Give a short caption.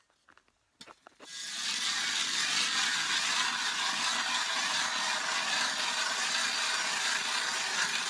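Hand-cranked ice auger boring through lake ice.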